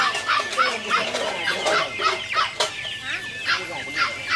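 Chickens clucking, many short calls in quick succession, several birds at once.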